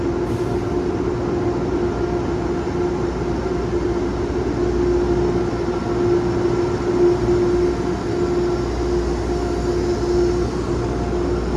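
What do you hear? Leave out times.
GE P32AC-DM dual-mode locomotive standing at the platform, giving off a steady hum with one held tone.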